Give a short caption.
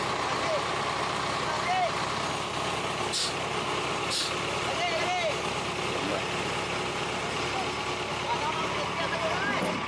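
Truck-mounted crane's engine running steadily while a pole is being raised, with people calling out over it.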